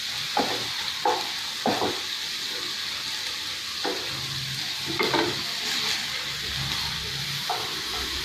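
Chopped onions, green chillies and curry leaves frying in hot oil in a pan, a steady sizzle, while a spatula stirs them and scrapes against the pan every second or so. The onions are being fried until they brown.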